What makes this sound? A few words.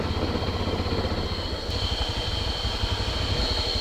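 insects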